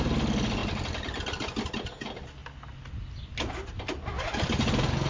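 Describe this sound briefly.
Briggs & Stratton 15.5 hp lawn tractor engine cranked over by its electric starter in two tries.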